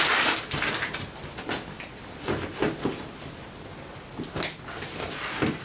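Rustling and crinkling of a waterproof dry bag being handled, with scattered clicks and knocks as its two straps are fitted, and one sharp snap about four and a half seconds in.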